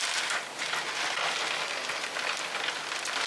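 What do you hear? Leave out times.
Laptop parts being handled and fitted by hand: a crackly rustle that swells now and then.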